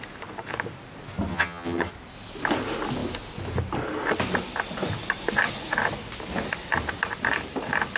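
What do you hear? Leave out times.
Footsteps going down an indoor staircase, a string of short knocks and creaks.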